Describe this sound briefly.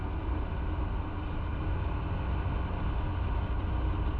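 Motorcycle riding at a steady speed: a constant engine hum over a deep road-and-wind rumble, with no change in revs.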